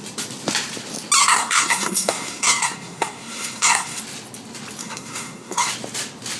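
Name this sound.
squeaky toy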